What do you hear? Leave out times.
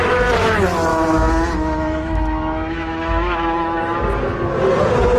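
Supersport racing motorcycles passing at high revs, each engine's pitch dropping as it goes by.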